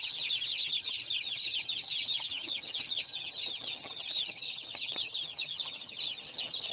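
A brooder full of newly arrived chicks, broiler chicks among them, peeping all together: a dense, continuous chorus of many overlapping high, falling peeps.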